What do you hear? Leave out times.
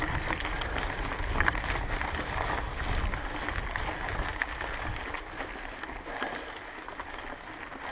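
Mountain bike rolling over a dirt trail strewn with leaves and stones.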